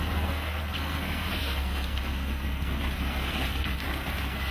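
Boat engine running with a steady low drone, with wind buffeting the microphone and the wash of water around the boat.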